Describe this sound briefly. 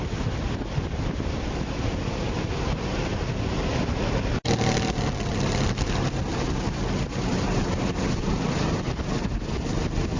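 Wind buffeting the microphone over a motor vehicle's engine running steadily.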